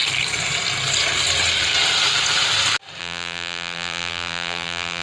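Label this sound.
frying oil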